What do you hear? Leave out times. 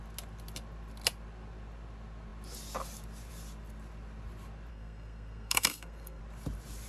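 Pentax K1000 35mm SLR being worked by hand: sharp mechanical shutter-and-mirror clicks.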